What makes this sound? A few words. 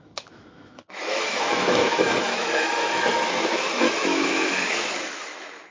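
jigsaw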